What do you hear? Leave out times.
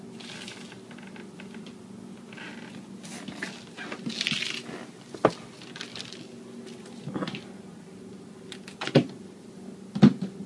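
Kitten playing with a feather wand toy.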